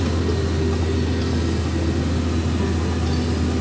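Iveco truck's diesel engine running steadily under way, heard from inside the cab as a constant low hum with road noise.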